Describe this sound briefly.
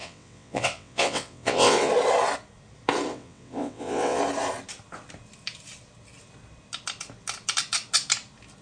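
Kitchen knife chopping mushrooms and broccoli on a cutting board.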